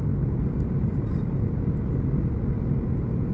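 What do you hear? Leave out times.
Airliner cabin noise on the approach to landing: the jet engines and rushing air make a steady low rumble heard inside the cabin, with a faint steady hum and a few faint ticks.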